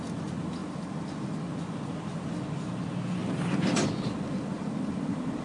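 A car's engine and tyre noise as heard inside the cabin, a steady low rumble while driving slowly. About three and a half seconds in there is one brief knock.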